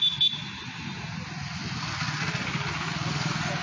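Motorcycle and scooter engines running past on a city road, the traffic noise growing louder from about one and a half seconds in. There is a short, shrill high-pitched sound at the very start.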